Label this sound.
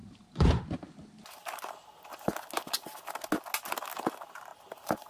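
wire strippers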